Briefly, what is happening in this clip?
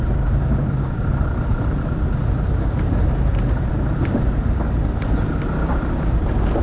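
A vehicle driving along a road: a steady low rumble of engine and tyre noise that holds an even level throughout.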